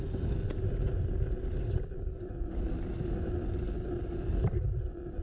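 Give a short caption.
Yeti SB4.5 mountain bike running fast down a dry dirt singletrack: wind rushing over the camera's microphone and the tyres rumbling over the dirt, with a steady mid-pitched buzz underneath.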